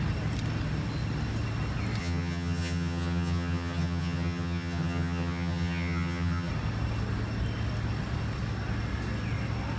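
A steady low hum, with a few faint short chirps over it.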